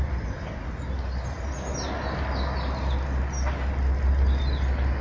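Small birds chirping in short, high calls scattered through, over a steady low rumble.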